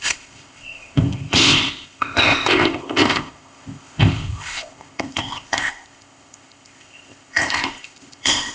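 A pepper grinder clicking briefly at the start, then a metal spoon knocking and scraping against a ceramic bowl while juicy diced cherry tomatoes are stirred. There are scattered clinks throughout, with two sharp knocks near the end.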